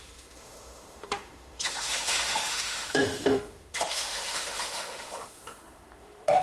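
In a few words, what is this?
pouring water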